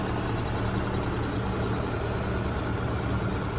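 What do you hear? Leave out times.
Heavy wrecker's diesel engine running steadily while it pulls on the cable.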